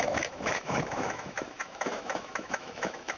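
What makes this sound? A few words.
motorcycle engine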